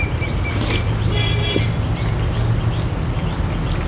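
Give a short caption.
Small birds chirping in short repeated phrases over a steady low background hum.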